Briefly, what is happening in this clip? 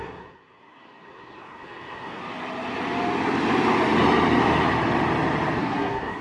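Pierce fire engine's diesel running steadily at idle.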